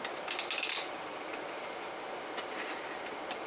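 Packing tape on a cardboard box being worked open: a short burst of sharp, scratchy clicks about half a second in, then a few faint ticks.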